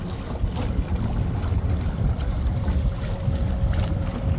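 Wind buffeting the microphone on a kayak, a steady low rumble, with scattered light clicks. A faint steady hum comes in about halfway through.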